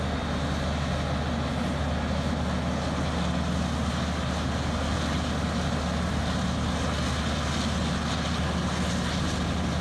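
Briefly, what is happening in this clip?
Heavy diesel engines of a mining front shovel and a haul truck running steadily as the shovel digs and swings: a constant deep hum under a loud machine drone.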